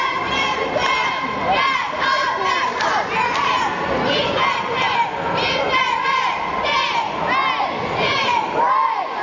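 A squad of young girl cheerleaders shouting a cheer together, high voices calling out in a quick repeated rhythm, with crowd voices around them.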